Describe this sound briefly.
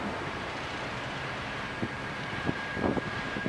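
Engine of heavy track-work machinery running steadily, with wind on the microphone.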